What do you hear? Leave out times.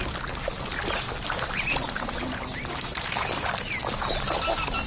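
Domestic ducks quacking now and then while foraging, their bills dabbling and clicking in shallow muddy water.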